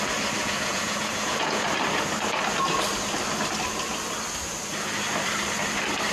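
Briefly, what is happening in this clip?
Excavator demolishing a stone and concrete building: irregular crashes and clatter of breaking masonry and falling debris, over a steady engine hum.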